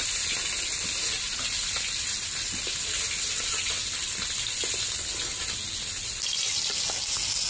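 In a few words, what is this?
frying fish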